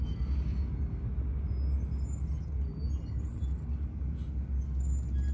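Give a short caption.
Outdoor street ambience: a steady low rumble with faint short high chirps now and then.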